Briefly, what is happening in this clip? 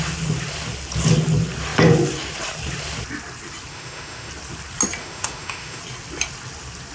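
Chopped tomatoes, peppers and onions cooking in a wide frying pan with a soft, steady sizzle.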